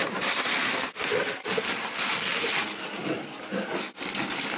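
Bubble wrap and a clear plastic bag crinkling and rustling as a circuit board is unwrapped from its packing, with a few sharper crackles among the rustle.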